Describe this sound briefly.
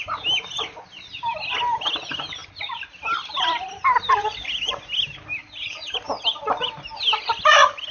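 A flock of chickens clucking among a constant chorus of high, short, falling peeps from ducklings as the birds feed.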